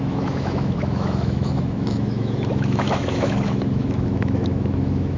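A steady, low motor hum, like a distant engine running, with a few faint brief rustles over it.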